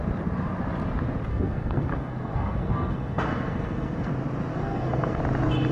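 Street traffic with a motor vehicle engine running steadily, picked up by an action camera's built-in microphone. It cuts off suddenly near the end.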